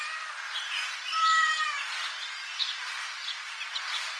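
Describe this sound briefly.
A kitten mewing faintly.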